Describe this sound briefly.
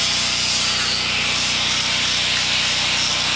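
Corded angle grinder with a sanding disc running steadily against carved wood: a constant motor whine with the even hiss of the abrasive on the wood.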